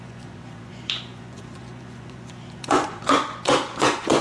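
A faint click, then five sharp knocks in quick succession, about three a second, near the end.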